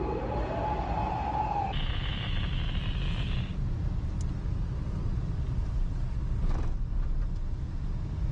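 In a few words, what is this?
siren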